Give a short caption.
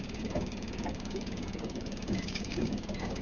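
Honda BF60 four-stroke outboard motor running at low speed with a steady hum.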